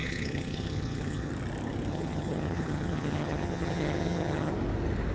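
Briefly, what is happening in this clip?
Road traffic noise: vehicles running with a steady low rumble under a general street hiss.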